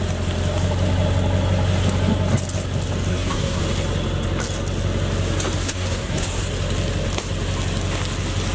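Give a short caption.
Ford 4x4 pickup's engine running at low speed with a steady low hum as the truck tows the log on a buck arch.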